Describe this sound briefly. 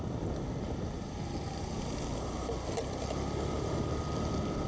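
Steady wind and road noise of a motorcycle riding along a wet road.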